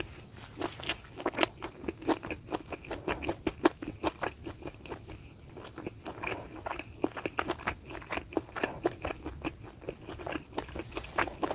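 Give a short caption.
Close-miked biting and chewing of a bagel sandwich.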